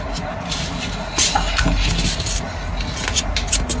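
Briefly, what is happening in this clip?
A sheet of 15 cm origami paper being folded and creased by hand: rustling and crinkling, with sharp crackles as fingers press the folds flat.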